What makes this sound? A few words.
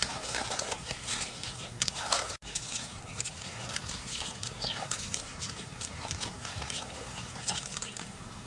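water splashing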